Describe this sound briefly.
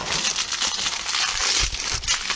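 Plastic wrapping and foil trading-card booster packs crinkling and tearing as they are handled and ripped open, in irregular bursts.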